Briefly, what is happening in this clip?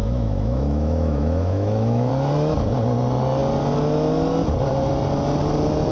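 Kawasaki ZX-4R SE's inline four-cylinder engine accelerating.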